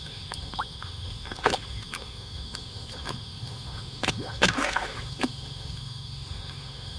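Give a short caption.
Feeding fish breaking the pond surface, with scattered splashes and slurps.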